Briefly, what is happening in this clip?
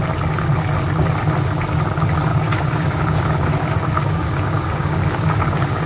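Chicken afritada stew simmering in a pot on a gas stove: a steady bubbling hiss over a low hum, with a few faint clicks.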